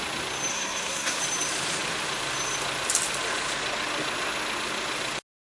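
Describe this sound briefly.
A flatbed tow truck's engine running as it pulls away, over a steady hiss of background noise.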